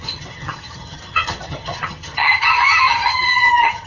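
Rooster crowing once: a call of about a second and a half starting a little past halfway, ending in a held note, after a short call about one and a half seconds in.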